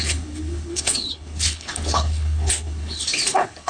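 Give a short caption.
Chickens cheeping and peeping repeatedly.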